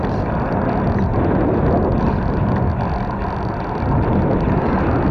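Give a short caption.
Wind buffeting the microphone of a camera on a moving bicycle, a low rumbling noise that swells and eases as the bike rolls along the pavement.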